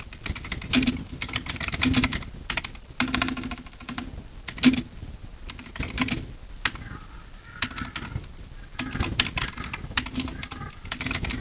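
Typing on a computer keyboard: faint, irregular key clicks as a line of code is entered.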